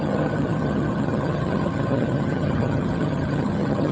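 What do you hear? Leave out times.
Steady low drone of ship engines: the container ship and its attending tug moving slowly past close by.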